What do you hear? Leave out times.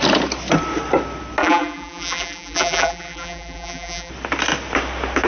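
Metal safe-deposit box being unlocked and opened: small clicks of the lock.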